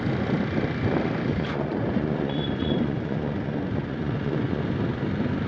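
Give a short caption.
Steady rushing wind and road noise from riding a two-wheeler along a road.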